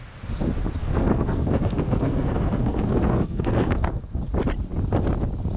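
Wind buffeting the microphone: a loud, gusting rumble that rises and falls.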